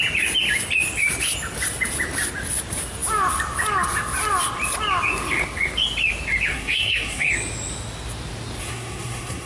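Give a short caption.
Small songbirds singing, with several phrases of quickly repeated arching whistled notes.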